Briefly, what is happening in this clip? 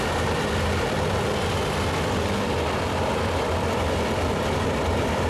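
Three Pratt & Whitney R-1340 Wasp nine-cylinder radial engines of a Junkers Ju 52/3m running steadily at idle, propellers turning.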